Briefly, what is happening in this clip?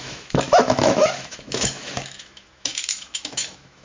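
Utility knife blade scraping and cutting through the packing tape on a cardboard box, with irregular clicks and scratches.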